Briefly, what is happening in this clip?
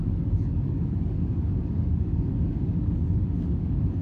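Cabin noise inside an Airbus A320-214 climbing after takeoff: the steady low rumble of its CFM56 engines and the airflow, heard from a seat over the wing.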